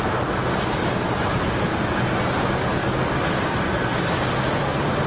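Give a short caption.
Lockheed C-5 Galaxy's four turbofan engines droning as the transport jet flies low on approach with its landing gear down. A steady rumbling roar with a low hum that wavers and rises a little in pitch.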